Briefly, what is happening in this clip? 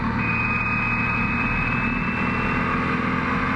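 Lola T70 Spyder's V8 racing engine heard from onboard the car, at full throttle.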